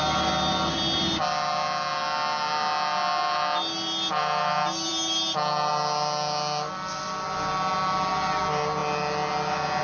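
Truck air horns sounding without a break, several tones at once, with the chord changing pitch every second or two, over the low rumble of diesel trucks driving past.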